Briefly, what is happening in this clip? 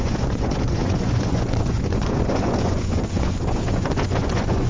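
Towing speedboat running at speed.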